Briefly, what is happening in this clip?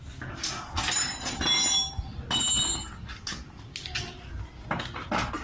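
Scattered clicks, rattles and knocks of parts and tools being handled in a motorcycle's underseat compartment.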